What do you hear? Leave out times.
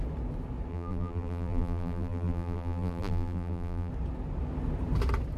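Steady low rumble of engine and tyre noise inside the cab of a one-ton refrigerated box truck driving on the expressway, with a few sharp knocks.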